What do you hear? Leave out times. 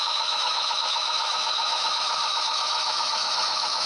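Sound decoder in a Murphy Models 121 class diesel locomotive model, playing the later-engine sound file through small speakers.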